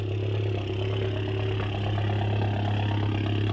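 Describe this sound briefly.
MK7 Volkswagen GTI's turbocharged 2.0-litre four-cylinder cold-starting through a Borla exhaust.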